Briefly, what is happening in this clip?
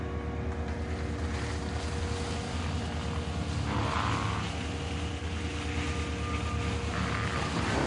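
Cat compact track loader running a mulcher head while clearing brush and stumps: a steady diesel engine drone.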